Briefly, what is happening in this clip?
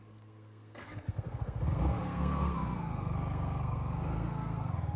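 Yamaha MT-15's 155 cc single-cylinder engine running under load.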